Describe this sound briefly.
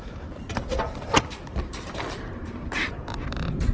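Irregular clicks and light knocks from a long steel tape measure being handled and run out along a gutter.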